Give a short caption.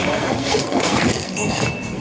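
Indistinct voices in the background.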